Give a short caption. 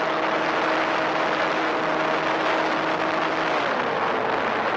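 RC model plane's electric motor and propeller humming steadily in flight over a loud rush of wind noise.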